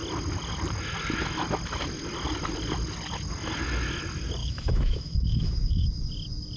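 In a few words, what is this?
insect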